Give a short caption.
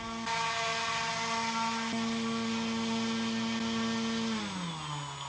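Brushless RC outrunner motor spinning a propeller on a thrust stand. Its whine wavers up and down with the throttle.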